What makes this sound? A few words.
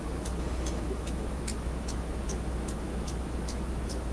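ticking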